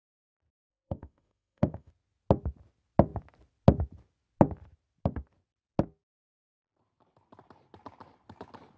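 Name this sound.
knocks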